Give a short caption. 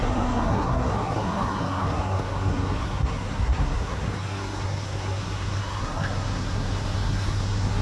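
Steady low hum of a motor vehicle engine running nearby.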